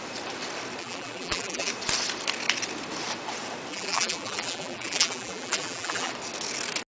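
Scissors snipping lengthwise through a narrow paper strip: a run of small, irregular snips and paper rustles. The sound cuts off suddenly near the end.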